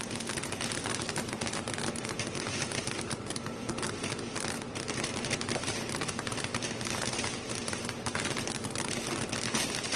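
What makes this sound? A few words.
firework fountain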